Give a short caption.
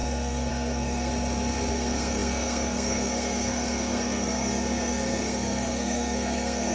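CNC milling machine spindle running steadily as a solid carbide 8 mm end mill cuts a tool-steel connecting rod, a constant machine whine.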